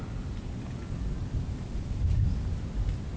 Soundscapes > Nature
This distant thunder sound was recorded before a moderate thunderstorm arrived. Recording made with Zoom H4n.
thunder, mountain, nature, field-recording, storm